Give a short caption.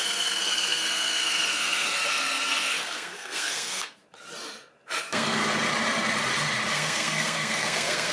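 Ryobi 18V cordless drill drilling into a teak block.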